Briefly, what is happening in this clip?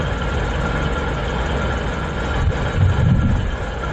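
Diesel train engine idling steadily out of sight, a constant hum with several held tones over a low rumble that swells now and then.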